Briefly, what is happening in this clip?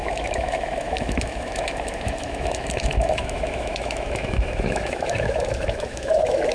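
Muffled water noise as heard by a camera held underwater: a steady rushing and sloshing.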